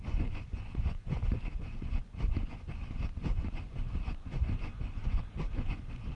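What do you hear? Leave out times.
Wind buffeting a GoPro camera's microphone, a rough, continually fluctuating low rumble.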